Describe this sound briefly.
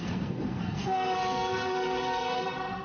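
CSX diesel locomotives running light.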